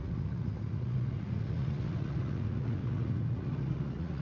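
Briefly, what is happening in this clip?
Motor vehicle engine running steadily, a low hum over a broad wash of road noise.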